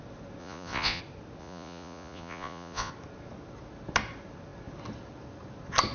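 A quarter-inch TRS jack plug being pushed into and seated in the input on the back of a studio monitor speaker: four faint, sharp clicks and knocks about one to two seconds apart, with a few softer ticks between.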